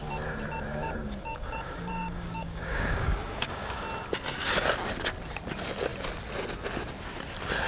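Metal detector beeping while a target is dug: a low tone that cuts in and out, mixed with a run of short higher pips over the first three seconds, then soft scuffing and rustling in the sand.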